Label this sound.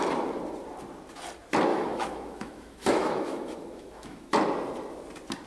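tennis ball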